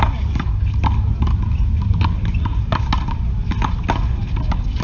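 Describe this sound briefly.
Paddleball rally.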